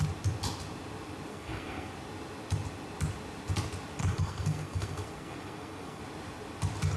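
Computer keyboard being typed on in short bursts of keystrokes, a word at a time, with pauses between the bursts.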